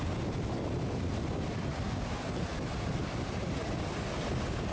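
Rough sea surf breaking close by, with strong wind buffeting the microphone: a steady, loud rush of water and wind noise.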